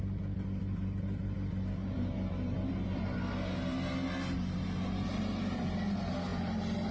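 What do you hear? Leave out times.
Rallycross race car engines running hard past the track, several at once, their pitch climbing as they accelerate and dropping back at each gear change.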